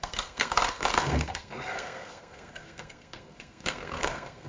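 Flat bar prying an old nailed-in wooden door header loose: an irregular run of sharp clicks and knocks from the wood and nails as it works free, busiest at the start and again near the end.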